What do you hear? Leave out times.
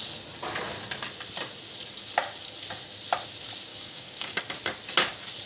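Mashed potato sizzling in hot oil and spices in a non-stick frying pan, stirred and broken up with a spatula. The spatula now and then taps and scrapes against the pan.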